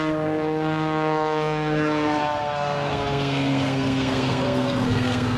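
Piston engine and propeller of a small aerobatic airplane droning steadily overhead, its pitch dropping about halfway through.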